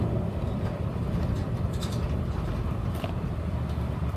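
Nishitetsu city bus driving through town, heard from inside the passenger cabin: a steady low engine and road rumble, with a few light clicks.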